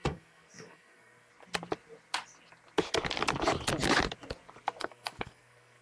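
Handling noise from a webcam being moved about: scattered sharp clicks and knocks, then a dense flurry of knocking and rustling about three to four seconds in, over a faint low hum.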